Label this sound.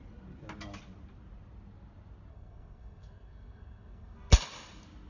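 air pistol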